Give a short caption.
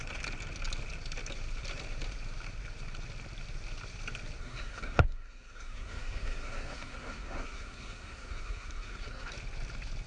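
A sled-dog team's rig rolling over a dry forest trail behind the running dogs: a steady rumble with wind on the microphone and small rattles.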